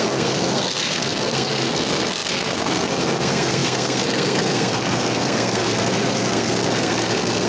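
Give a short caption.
Jacobs radial aircraft engine in a 1939 Plymouth pickup running steadily and loudly at a low, even speed.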